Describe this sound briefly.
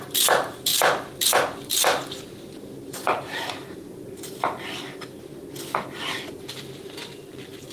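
Kitchen knife slicing cucumber and celery on a cutting board.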